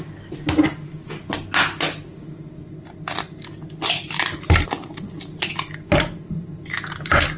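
Eggs being cracked into a plastic mixing bowl: a series of sharp shell cracks and taps, about seven in all, the loudest about two seconds in and near the end.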